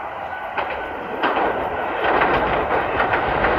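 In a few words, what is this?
train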